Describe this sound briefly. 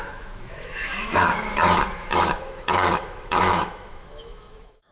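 Red deer stag roaring in the rut: a roar.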